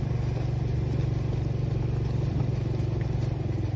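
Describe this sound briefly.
Motorcycle engine running steadily as it rides along an unpaved track.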